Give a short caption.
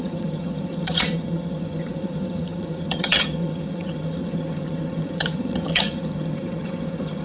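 Irregular light clinks and taps of a ceramic bowl and glass baking dish as buttered breadcrumb topping is scattered by hand over macaroni, about fifteen in all, over a steady low hum.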